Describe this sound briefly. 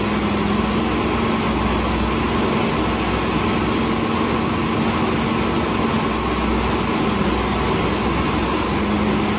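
Junjin hydraulic rock drill rig drilling into a rock face, with a steady mechanical noise and a pulsing hum.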